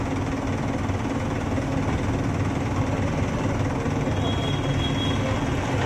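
Diesel engines of a JCB backhoe loader and a tractor running steadily at idle.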